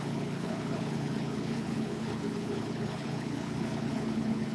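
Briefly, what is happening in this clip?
An engine running steadily throughout, the machinery working a wet concrete pour.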